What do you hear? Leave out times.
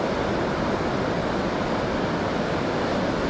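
Heavy ocean surf breaking, a steady rushing wash of noise with no single crash standing out.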